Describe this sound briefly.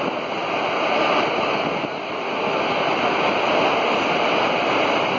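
Passenger coaches of an express train rolling past close by as it pulls in to stop.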